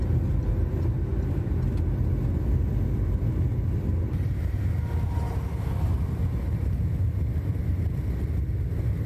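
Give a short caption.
Steady, loud low rumble of a car driving at speed on a motorway, heard from inside the car.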